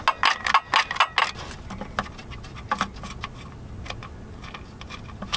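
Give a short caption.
A socket ratchet clicking in quick runs as 10 mm bolts are wound out of a car's plastic starter inspection cover.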